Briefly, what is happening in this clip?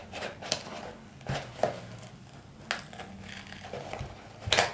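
A cardboard microphone-kit box being opened and its packaging handled.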